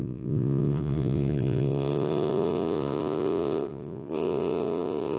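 2018 Ford Mustang GT's 5.0-litre V8 through its quad-tip exhaust, accelerating hard away from a standstill: the engine note climbs steeply, breaks off briefly about three and a half seconds in, then runs on high before cutting off near the end.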